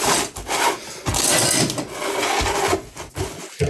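Card stock sliding and scraping against a paper trimmer's bed and clear plastic paper clamp, a series of short rough rubs with the longest and loudest about one and a half seconds in.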